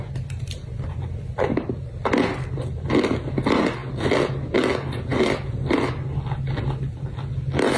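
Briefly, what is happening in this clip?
Dry chunks of starch being bitten and chewed close to the microphone.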